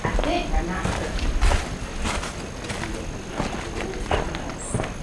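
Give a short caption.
Footsteps on loose rock rubble, an irregular run of knocks and scrapes underfoot, with faint voices talking further off.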